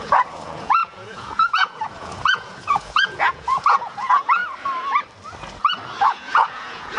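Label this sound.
dog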